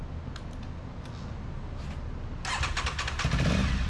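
A few light clicks, then the 2022 Aprilia Tuareg 660's parallel-twin engine is cranked by its starter and catches about three and a half seconds in. It settles into a steady idle through an aftermarket Arrow exhaust and LeoVince muffler.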